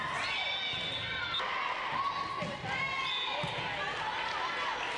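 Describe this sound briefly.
Indoor volleyball play in an echoing gymnasium: voices of players and onlookers run throughout, over repeated thuds of the ball being hit and bouncing on the court.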